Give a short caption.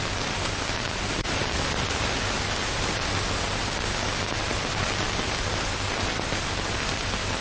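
Steady hiss with a low hum underneath and scattered clicks and crackles, the surface noise of an old film soundtrack.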